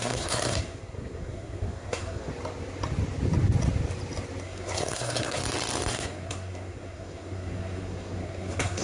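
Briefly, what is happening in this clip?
Stick (arc) welder striking short welds on a stainless steel wire grill basket.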